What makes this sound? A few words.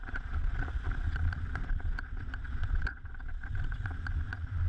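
sailboat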